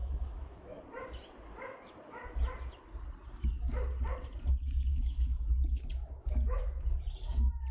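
Outdoor garden ambience of bird calls and chirps mixed with a dog barking repeatedly in the distance, over a steady low rumble.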